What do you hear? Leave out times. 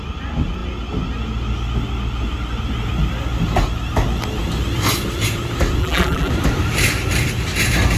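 Four-coach Class 450 Desiro electric multiple unit running past close by, its wheels clicking repeatedly over rail joints and points over a steady low hum.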